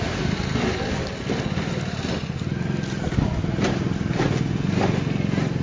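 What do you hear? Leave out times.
Outdoor background of voices and a steady low traffic or engine hum.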